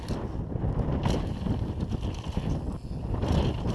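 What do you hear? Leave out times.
Wind buffeting a helmet-mounted camera's microphone as a downhill mountain bike descends a dirt trail, with its knobby tyres rumbling over the ground and the bike rattling and knocking over bumps.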